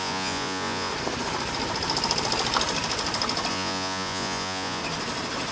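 Mamod SR1 toy steam roller's small single-cylinder oscillating steam engine running with a fast, even chuffing beat as it hauls a log trailer, a load the owner judges a little too heavy. The beat grows louder as it passes close by, about one and a half to two and a half seconds in, then eases off.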